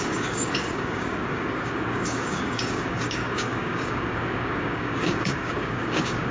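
Minivan sliding-door handle and latch being worked to open the door: two sharp clicks close together about five seconds in and another shortly after, over a steady outdoor hiss.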